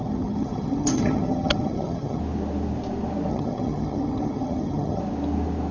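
Steady low hum inside a cable car gondola cabin as it travels downhill along the rope, with two short clicks between a half and one and a half seconds in.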